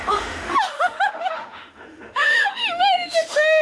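A woman laughing hard, in high, drawn-out peals that are loudest in the last second and a half. A brief noisy rush comes right at the start.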